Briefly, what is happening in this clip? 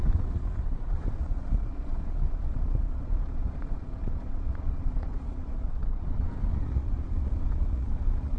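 Honda CBF125R's single-cylinder 125 cc engine running steadily under way.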